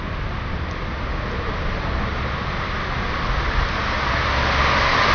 Ascolto il tuo cuore, città. I listen to your heart, city. Several chapters **SCROLL DOWN FOR ALL RECORDINGS** - “Walking in a rainy day at the time of covid19” Soundwalk
“Walking in a rainy day at the time of covid19” Soundwalk
Chapter XXIV of Ascolto il tuo cuore, città. I listen to your heart, city.
Friday March 27 2020. Walk to Porta Nuova railway station and back, San Salvario district, seventeen days after emergency disposition due to the epidemic of COVID19.
Start at 11:25 a.m., end at h. 00:01 p.m. duration of recording 36’11”
The entire path is associated with a synchronized GPS track recorded in the (kml, gpx, kmz) files downloadable here: